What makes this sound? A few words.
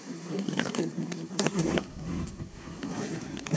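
wind noise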